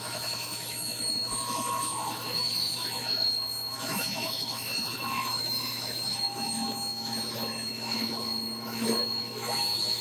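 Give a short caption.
A 1970s Craftsman contractor table saw running with its 80-tooth plywood blade ripping a hardwood board lengthwise, giving a steady high whine over a motor hum. The blade is the wrong type for a rip cut, and the low-powered saw struggles to keep up with the dense wood.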